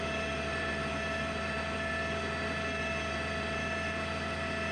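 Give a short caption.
Helicopter engine and rotor noise: a steady whine made of several held pitches over a constant rush, unbroken throughout.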